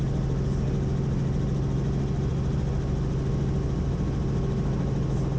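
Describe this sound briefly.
Helicopter's engine and rotor running in a steady drone, with a constant low hum that does not change.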